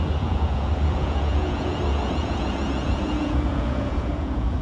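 Class 350 Desiro electric multiple unit running along the platform: a steady low rumble of its wheels on the rails as the coaches pass.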